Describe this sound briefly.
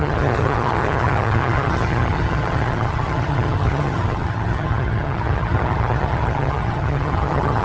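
Steady outdoor ambient noise.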